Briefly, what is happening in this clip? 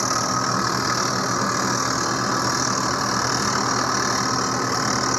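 Crawler rock drill rig running steadily while drilling into rock.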